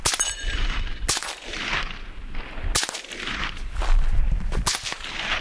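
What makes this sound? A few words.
rifle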